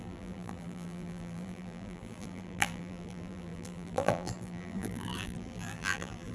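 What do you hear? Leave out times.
Metal measuring spoon stirring and scraping through seasoned flour in a glass baking dish.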